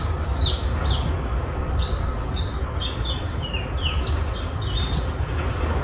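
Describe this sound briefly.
Small caged songbird singing long, fast twittering phrases of rapid high chirps, with short pauses between phrases. A steady low rumble runs underneath.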